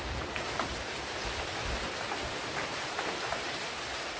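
Light rain falling: a faint steady hiss with scattered drops ticking.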